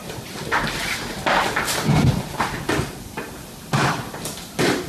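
Handling of a new motocross boot: rustling and scraping, then two sharp clacks under a second apart near the end, the loudest sounds.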